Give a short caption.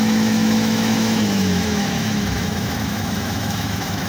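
Motorcycle engine running at a steady cruising note.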